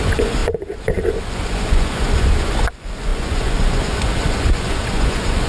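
Flowing river water: a steady rushing wash with a heavy low rumble, dipping out briefly twice.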